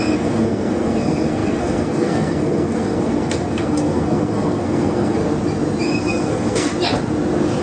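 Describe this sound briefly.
Trieste–Opicina tramcar running on its track, heard from inside the car: a steady rumble of wheels and running gear, with scattered clicks and knocks from the rails and a few brief, faint high squeaks from the wheels.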